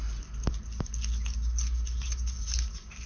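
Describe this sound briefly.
A cat nibbling and chewing catnip leaves: many small crisp clicks and leaf rustling over a steady low rumble.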